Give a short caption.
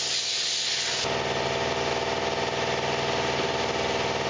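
Compressed air hissing from an air blow gun as sanding dust is blown off a truck tailgate.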